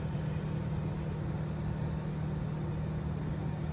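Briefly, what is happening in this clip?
A steady low hum with an even hiss over it, unchanging throughout; no footsteps or other distinct sounds stand out.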